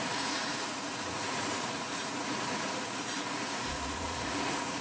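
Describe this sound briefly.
Airbrush spraying pearl paint.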